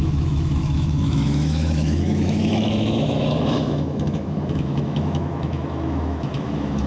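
Chevrolet C7 Corvette's LT1 V8, fitted with long-tube headers and no catalytic converters, running loud as the car pulls away. It revs up about a second in, then settles and gets a little quieter as the car moves off. The engine is running untuned with a suspected misfire.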